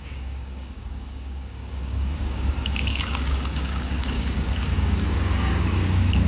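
Meat broth being poured from a glass bowl onto noodles, trickling and splashing, with a few light clinks of glass in the middle. A steady low hum runs underneath.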